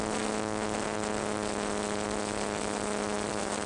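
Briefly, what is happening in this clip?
Model aircraft's motor and propeller running in flight, heard from on board over a steady rush of wind. The hum steps up and down in pitch as the throttle changes and drops away briefly a few times.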